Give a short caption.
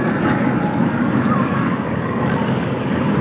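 A steady low rumble of wind buffeting the microphone high in the palm crown, with a few faint clicks from the pot and rope being handled.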